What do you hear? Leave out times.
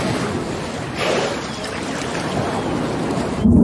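Rushing water noise, an even hiss.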